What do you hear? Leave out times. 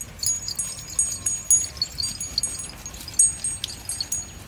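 Small metal bells on the neck harness of a pair of plough oxen jingling as the animals walk, in short, irregular clusters of high tinkles.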